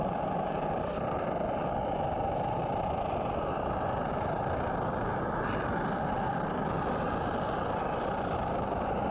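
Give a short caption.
High-pressure washer jet spraying underwater against a boat's hull fittings, heard through the water as a loud, steady rushing noise.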